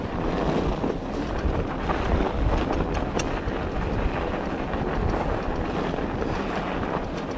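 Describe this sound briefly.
Rumble and rattle of a bike rolling over a rough snowy trail, with wind on the microphone and scattered clicks from the bike.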